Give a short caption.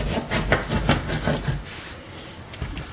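A knife sawing and scraping through a baked cheese-and-egg flatbread crust on parchment paper over a baking tray.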